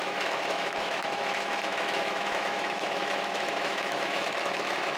Valparaíso, Valparaíso Region, Chile - Snapping shrimp and motors in Muelle Prat